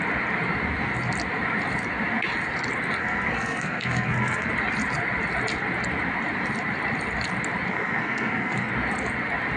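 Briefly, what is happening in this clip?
Fingers mixing cooked rice with potato kuzhambu on a plate: soft wet squishing with a few light clicks.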